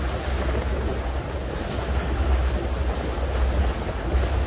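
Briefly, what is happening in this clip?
Wind buffeting the microphone in gusts, over the rush and splash of sea water along the hull of a moving boat.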